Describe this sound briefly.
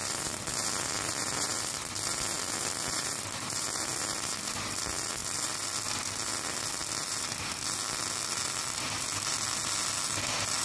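MIG welding arc on solid wire crackling steadily as a horizontal weld is run on steel.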